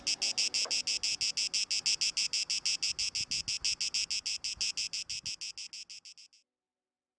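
A cicada singing: a high-pitched run of rapid, evenly spaced pulses, about seven a second, which fades out about six seconds in.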